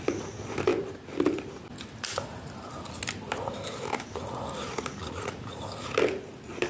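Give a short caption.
Crispy, soft freezer frost being bitten into and crunched right at the mouth, with many sharp crunches at irregular spacing.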